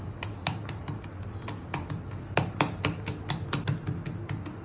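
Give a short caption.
Hands patting and slapping rice-flour bhakri dough flat on a board.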